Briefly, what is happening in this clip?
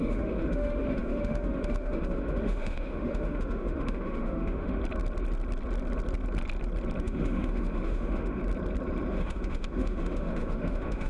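Wind rushing over the microphone of a handlebar-mounted action camera on a fast bicycle descent, a loud, steady, deep rumble.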